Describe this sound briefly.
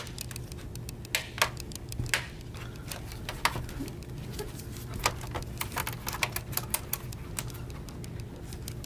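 Plastic bottom panel of a laptop being pried off with a plastic pick.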